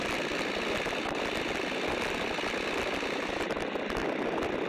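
de Havilland Tiger Moth's Gipsy Major four-cylinder inverted inline engine running steadily in cruising flight, mixed with the rush of air past the open cockpits.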